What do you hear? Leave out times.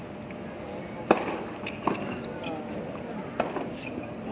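Tennis rally.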